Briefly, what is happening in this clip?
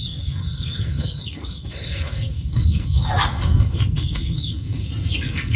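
Chickens calling.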